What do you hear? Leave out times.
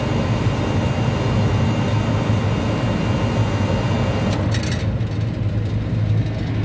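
Walk-in freezer condensing unit running with its condenser blocked, a steady low hum under a hiss as the head pressure climbs.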